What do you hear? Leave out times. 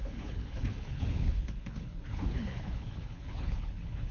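Seawater trickling and streaming in through a crack in a fiberglass sailboat's hull, a leak that a tape patch is failing to hold back, with occasional knocks.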